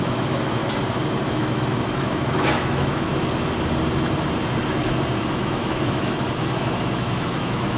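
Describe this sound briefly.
Automatic bottle-filling machine running: a steady mechanical hum with a thin high whine over it and a few sharp clicks scattered through.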